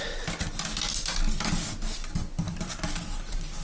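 Binding tape being pulled off, torn and pressed onto the edge of a guitar body to clamp glued wooden binding: a run of irregular small crackles and clicks.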